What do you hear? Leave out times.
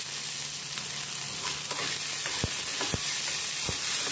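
Tofu frying in oil in a nonstick pan, the sizzle building steadily.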